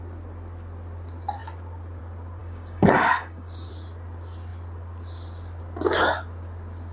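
A man's sharp, throaty exhalations after a swig of whisky: two loud bursts about three seconds apart, with short hissing breaths between them, over a steady low hum.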